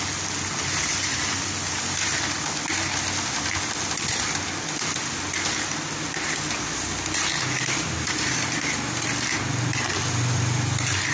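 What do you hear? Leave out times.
Coconut milk and brown sugar boiling in a metal wok, bubbling and crackling, with a ladle scraping and clicking against the pan as it is stirred.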